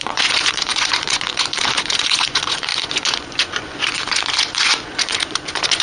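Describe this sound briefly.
Clear plastic wrapper crinkling and rustling as hands work it open off a small cardboard toy box. The crackling runs almost without stop.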